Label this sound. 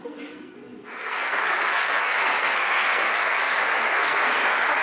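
audience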